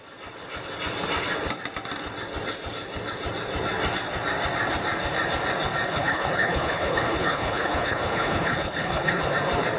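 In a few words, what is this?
power hammer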